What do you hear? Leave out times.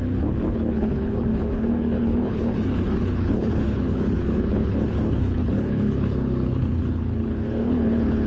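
Can-Am Outlander XMR 1000R ATV's Rotax V-twin engine running under way.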